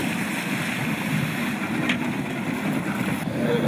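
Steady rushing noise of strong, gusty wind and choppy water splashing around racing sailing dinghies, heaviest in the low end, with a single short tick about two seconds in.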